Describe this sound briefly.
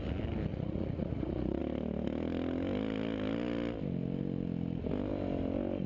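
Motocross bike engine revving up and down over and over as it is raced around a dirt track, heard on board with steady wind noise over it.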